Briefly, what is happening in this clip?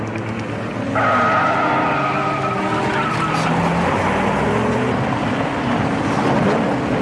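Film car-chase sound of an AMC Matador coupé: engine revving and tyres skidding.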